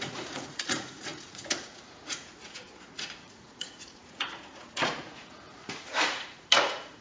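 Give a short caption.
Ratchet wrench with a long socket extension working the radiator's upper mounting bolts loose: irregular metallic clicks and clinks of the tool on the bolts and bracket, in several short spells.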